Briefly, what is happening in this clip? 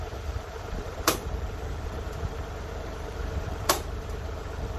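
Tractor engine idling steadily, with seven sharp clicks scattered through it.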